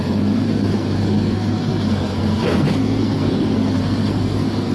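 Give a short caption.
Small boat engine running at a steady low speed, a constant low hum. A few sharp knocks and clicks on the wooden hull stand out.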